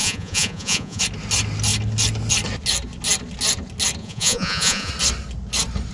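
Ratchet wrench clicking at an even pace, about three clicks a second, as a 10 mm brake caliper bolt is run in by hand.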